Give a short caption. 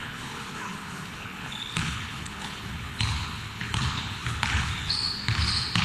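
Basketball being dribbled on a court, a run of low thumps over the hum of a crowd in a hall.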